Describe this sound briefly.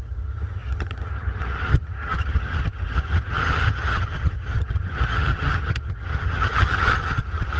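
Wind buffeting the microphone and skis sliding and scraping over packed snow on a fast downhill run, with scattered knocks from bumps.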